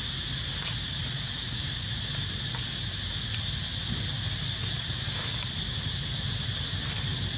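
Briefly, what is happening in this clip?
Steady outdoor background.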